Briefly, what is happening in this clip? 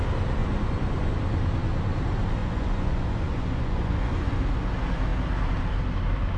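Grain semi truck's diesel engine running under way, its pitch rising and falling now and then.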